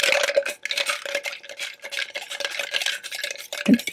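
Ice cubes being stirred with a spoon in a metal cocktail shaker tin: a continuous clinking and rattling of ice against the metal, with a faint ring from the tin, as the drink is chilled and diluted.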